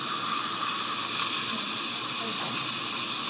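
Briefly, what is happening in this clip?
Steady hiss of a dental dry-field suction device (a combined cheek retractor and saliva ejector) drawing air from the mouth, with a few short clicks.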